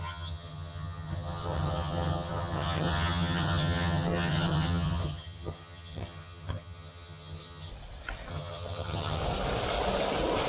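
Onions, green chillies and whole spices sizzling as they fry in oil. The hiss swells and cuts off twice, with a few light clicks in between.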